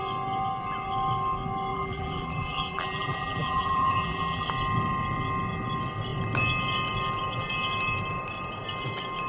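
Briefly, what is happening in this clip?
Chimes ringing.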